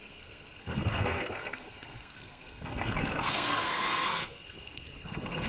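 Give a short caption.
Scuba diver breathing through a regulator, heard underwater.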